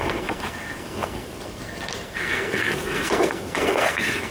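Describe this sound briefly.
Paper rustling and crinkling as a folded rules leaflet is unfolded and handled, in irregular bursts.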